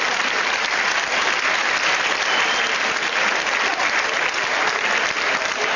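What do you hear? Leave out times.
Audience applauding steadily.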